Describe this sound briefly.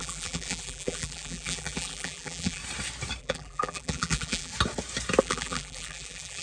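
Food sizzling and crackling in a hot pan, with scattered clinks and scrapes of a utensil.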